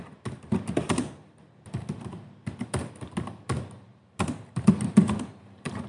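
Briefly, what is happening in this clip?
Typing on a computer keyboard: quick runs of key clicks in short bursts with brief pauses between them.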